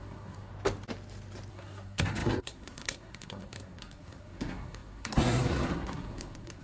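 Split firewood logs being thrown into the open firebox of an outdoor wood-fired boiler: a few heavy thuds and wooden clatters, the loudest about two and a half and five and a half seconds in, the second with a longer rattling tail. A steady low hum runs underneath.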